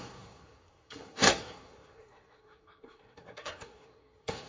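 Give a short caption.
Sharp knocks and clacks of hard objects against a dryer's sheet-metal panel while a cordless drill and the panel are handled.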